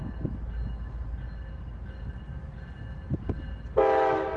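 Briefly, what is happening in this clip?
Diesel locomotive's multi-chime air horn blowing long blasts for a grade crossing.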